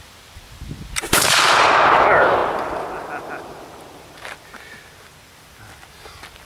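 A reproduction .70 caliber matchlock musket firing: a light click, then at once a single loud shot about a second in, dying away over the next two seconds or so.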